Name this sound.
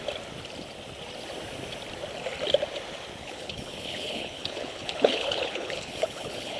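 sea waves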